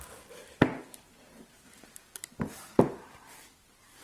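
Handling of a photo album and its solid wooden box: a few short, light knocks and taps as the album is lifted out and the box is moved, about a second in and twice near three seconds, with faint rustling between.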